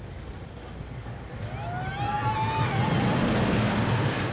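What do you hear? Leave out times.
E&F Miler Hi-Miler coaster train being pulled up its chain lift hill.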